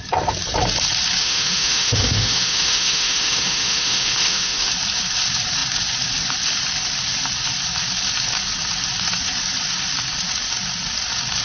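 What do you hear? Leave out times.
Sliced green asparagus going into hot olive oil and garlic in a nonstick frying pan.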